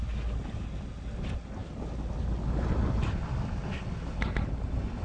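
Heavy wind buffeting the microphone aboard an offshore boat, a loud, steady rumble with the wash of water underneath and a few faint clicks.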